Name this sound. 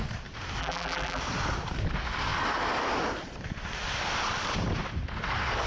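skis on snow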